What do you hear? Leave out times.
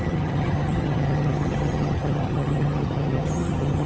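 Mitsubishi hybrid SiC VVVF inverter of a Yokohama Blue Line 4000 series subway car whining with a steadily falling pitch under electric braking as the train slows into a station, over the rumble of the car.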